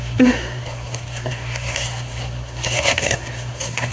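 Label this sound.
paper rustling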